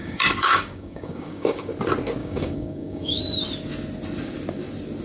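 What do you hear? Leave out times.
Long metal skewer being worked through a whole raw chicken on a plate: light clicks and scrapes.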